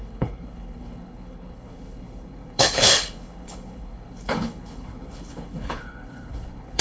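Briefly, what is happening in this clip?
A metal serving spoon clinking and scraping against a cooking pot while stew is dished out onto plates. Scattered clinks and knocks.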